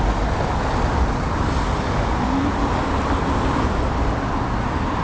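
City street traffic: cars driving past on the road, a steady rush of tyres and engines, with one engine's tone coming up about halfway through.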